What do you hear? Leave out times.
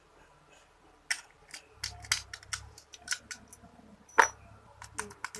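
Sharp clicks and clinks of a small glass bottle and metal keys being handled against each other and the concrete floor.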